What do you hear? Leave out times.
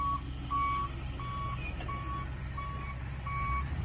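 Heavy vehicle's back-up alarm beeping steadily at one pitch while a diesel engine runs underneath.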